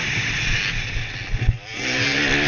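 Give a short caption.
Dirt bike engine revving up and easing off again and again as the bike rides around a motocross track, with wind rushing over the microphone.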